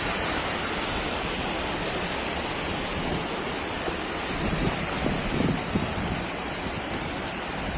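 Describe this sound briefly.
Overflow water from a full lake pouring in a thin sheet over a long concrete weir and rushing white and foaming down the apron below: a steady rush of falling water, with a few low bumps now and then.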